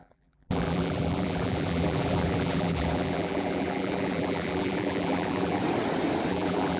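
Steady, loud rushing roar of a waterfall and the whitewater below it. It starts abruptly about half a second in and cuts off suddenly near the end.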